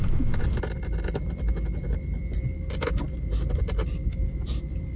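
Scattered light clicks and scrapes of a small screwdriver working out the screws that hold a laptop's LCD panel, a little louder in the first second, over faint room noise.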